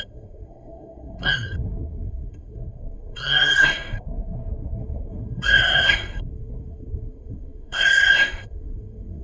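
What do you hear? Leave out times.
Siberian musk deer calling.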